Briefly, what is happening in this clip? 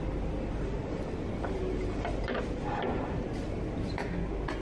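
China coffee cup and saucer being set down on a table: a run of sharp clinks and knocks, about eight.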